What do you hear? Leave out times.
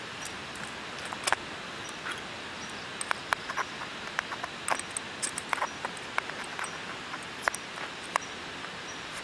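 Thin metal rods clinking and rattling against a metal tube as they are slotted into a rod-frame rack by hand.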